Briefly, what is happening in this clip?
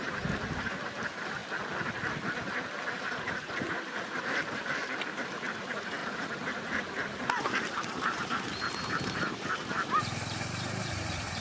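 A large flock of domestic ducks quacking, many short calls overlapping in a continuous chatter.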